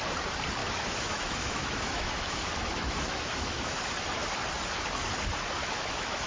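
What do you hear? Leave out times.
Steady low rumbling and rushing noise that swells and fades.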